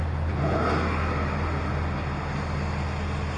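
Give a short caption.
Car engine idling steadily at a standstill, a low even hum.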